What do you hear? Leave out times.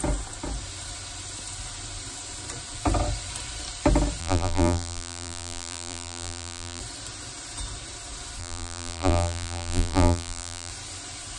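Hot oil bubbling and sizzling as breadcrumb-coated vegetable rolls deep-fry in a small metal wok.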